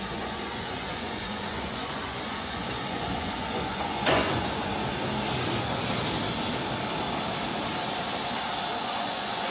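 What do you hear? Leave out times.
LMS Jubilee class steam locomotive with its support coach running slowly past, with steam hissing and wheels rumbling on the rails, growing louder as it draws level.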